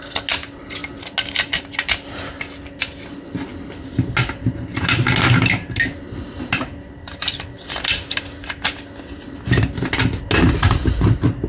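Plastic casing of a Makita 18V battery pack being fitted together by hand: an irregular run of sharp clicks and knocks with scraping as the top cover is pushed onto the base, the loudest a single sharp click about two-thirds through.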